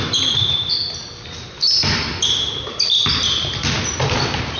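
Basketball game play: a basketball bouncing on the court a few times at uneven spacing, and sneakers squeaking in short, high chirps.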